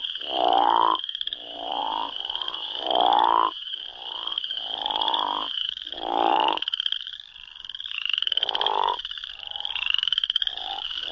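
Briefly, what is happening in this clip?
Recorded crawfish frog calls.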